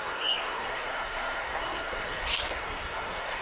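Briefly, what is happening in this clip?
Water lapping and trickling against a small boat, a steady wash of sound with a few faint short high chirps.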